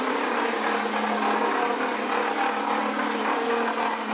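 Electric motor of a child's battery-powered ride-on toy car running, a steady hum that holds one pitch.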